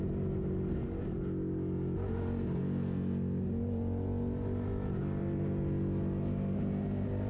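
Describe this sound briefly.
Suzuki SV650's 645 cc 90-degree V-twin engine, heard from the rider's seat while riding, its revs rising under throttle and dropping back again and again as the rider accelerates, shifts and eases off.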